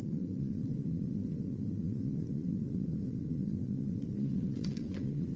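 Steady low rumble of room tone, with a few faint ticks about five seconds in.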